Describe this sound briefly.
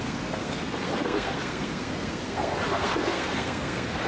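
Muddy water of a shallow stream splashing and churning as someone wades along it to drive fish downstream, with a few louder splashes.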